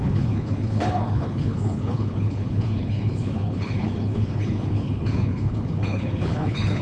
the city, the country & me: june 2, 2008
Berlin, Germany, 15 June 2008, ~00:00